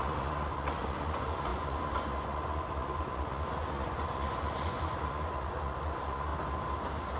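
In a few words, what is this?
diesel locomotive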